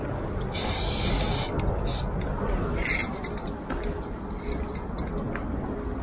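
Aerosol spray-paint can hissing in bursts: one longer spray about half a second in, then several short spurts, over a steady low rumble.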